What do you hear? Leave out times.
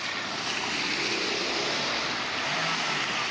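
Floodwater washing across a road, with wind on the microphone.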